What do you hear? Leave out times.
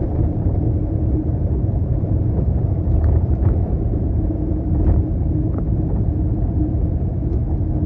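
Concrete mixer truck's diesel engine running steadily with a deep rumble.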